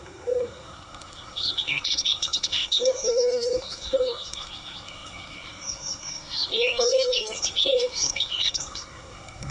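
Small songbirds chirping and trilling in quick high phrases, over a dove's low cooing that comes in pairs, a longer note followed by a shorter one, every few seconds.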